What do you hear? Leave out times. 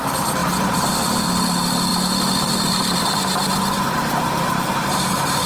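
Metal lathe running steadily with a spinning steel workpiece, while a drill and tool bit cut it.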